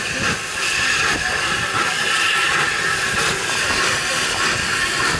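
Steam locomotive moving slowly, giving a steady hiss of steam with a chuff about every two-thirds of a second.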